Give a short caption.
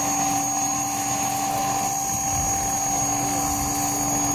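Large-scale electric radio-controlled model of an Aérospatiale Lama helicopter flying low, with a steady whine from its electric drive and rotors.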